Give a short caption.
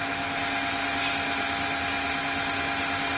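Tineco wet-dry vacuum's motor running steadily in its self-cleaning deep-clean cycle in the charging base: an even rushing noise with a steady hum and a higher whine.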